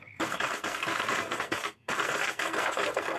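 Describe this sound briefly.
Thin clear plastic blister tray crackling and crinkling as hands grip and press it.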